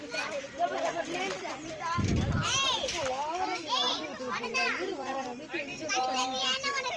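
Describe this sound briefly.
Many children's voices chattering and shouting at once, overlapping, with high calls that rise and fall in pitch.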